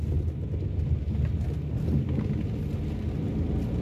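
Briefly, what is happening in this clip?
Inside a car on wet roads.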